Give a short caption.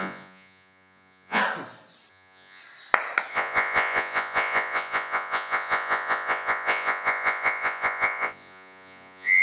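Whistling at a clap-switch sound sensor.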